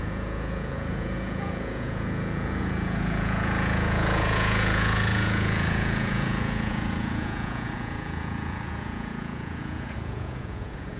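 A car passing close by on the road, its engine and tyre noise swelling to a peak about four and a half seconds in and then fading away, over steady traffic noise.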